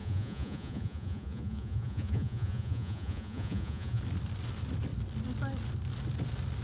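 Inside a BMW car driving slowly on a wet road: a steady low rumble of engine and tyres, with rain hitting the windscreen and the wipers running.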